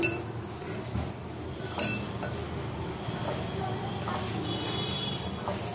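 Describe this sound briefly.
A bare hand squeezing and tossing moist poha with grated carrot and chopped onion in a glass bowl: soft squishing and rustling.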